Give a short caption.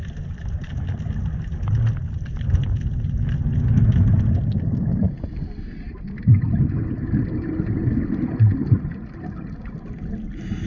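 Scuba regulator breathing recorded underwater: recurring bubbling surges of exhaled air.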